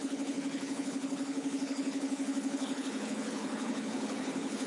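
A motor or engine running steadily: a strong, even hum with a fast, regular pulsing.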